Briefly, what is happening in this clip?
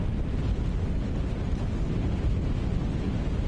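Wind buffeting the microphone.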